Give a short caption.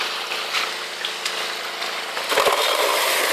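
Highbanker at work: its small engine-driven water pump runs steadily while water rushes down the aluminium sluice.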